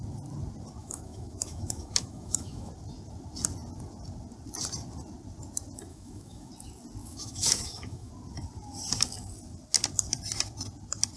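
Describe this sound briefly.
Small clicks and scrapes of a soldering iron tip working melted plastic on a laptop lid, over a low hum.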